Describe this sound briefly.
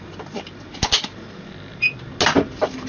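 Nerf Elite 2.0 Slyshot, a small single-shot pull-back blaster, being cocked and fired with AccuStrike darts.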